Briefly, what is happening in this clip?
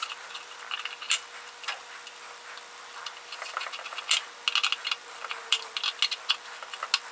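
Screwdriver turning in the crane screw of a Rock Island M200 .38 Special revolver's steel frame: irregular small metallic clicks and ticks of the tip and screw.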